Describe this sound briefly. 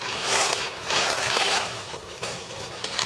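Footsteps crunching and rustling through dry leaf litter and twigs, an irregular run of crackles and snaps.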